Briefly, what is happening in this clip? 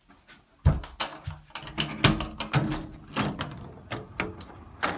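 Soft footsteps at the top of carpeted stairs.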